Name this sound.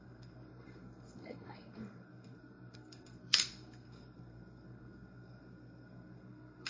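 chestnut shell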